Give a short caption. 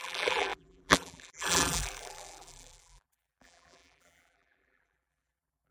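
Revolver shots from a Taurus Tracker firing .38 Special: a run of sharp cracks.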